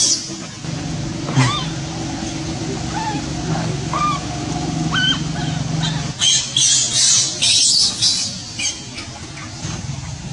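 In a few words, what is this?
baby monkey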